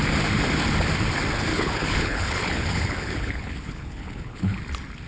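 Wind buffeting the camera microphone along with the fat bike's tyres rolling through a wet, puddled trail: a steady rushing noise that fades out gradually, with a single thump near the end.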